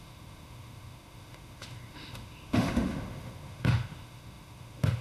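A basketball strikes a portable driveway hoop about two and a half seconds in with a short rattling clatter, then bounces on the concrete slab: two sharp bounces about a second apart.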